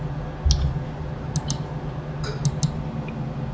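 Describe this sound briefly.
Irregular clicks of a computer mouse and keyboard, over a low steady hum.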